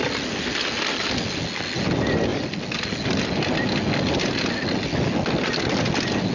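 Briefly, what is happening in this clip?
Mountain bike ridden over a rough, rocky trail: steady tyre noise on rock and gravel.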